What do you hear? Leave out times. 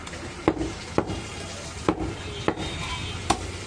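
Large butcher's knife chopping goat meat on a round wooden block: about a dozen sharp chops at an uneven pace, with goats bleating in the background.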